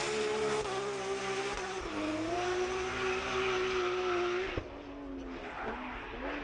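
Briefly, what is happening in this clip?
Racing car engine revving hard and held at high revs, with tyres squealing.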